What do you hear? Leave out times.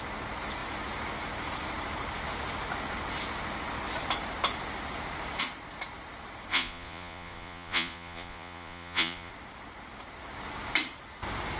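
Band sawmill machinery running with a steady mechanical din as a log is set on the carriage.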